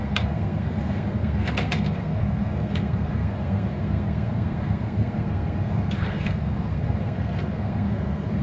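Steady low background hum, with a few light clicks and taps as a clear plastic quilting ruler and a marking pen are handled on a cutting mat to mark a seam line.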